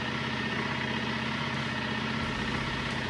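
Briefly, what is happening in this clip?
Aprilia Falco SL1000's V-twin engine idling steadily at about 2,000 rpm.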